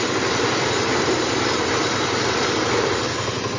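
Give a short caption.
Small single-cylinder diesel engine running steadily, driving the vibrator of a manual paving-block press. Over it comes repeated rattling and scraping as concrete mix is spread and levelled in the steel mould.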